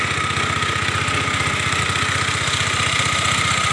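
Small wooden boat's motor running steadily under way: a fast, even putter with a thin steady whine above it.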